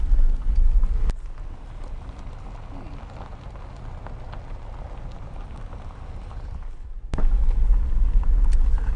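A vehicle driving slowly on a gravel road: a steady low rumble of engine and road noise. It drops much quieter about a second in and comes back up abruptly about seven seconds in.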